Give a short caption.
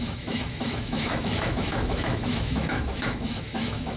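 Power hammer striking hot steel on the anvil during forging: quick runs of sharp metallic blows, with the machine's steady low hum underneath.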